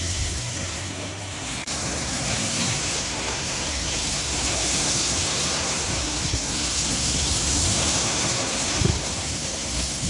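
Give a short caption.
Water released through a dam's floodgate rushing and churning down a concrete spillway channel into a foaming basin: a steady, loud rush of white water.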